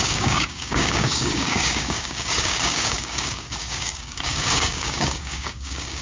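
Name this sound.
plastic bag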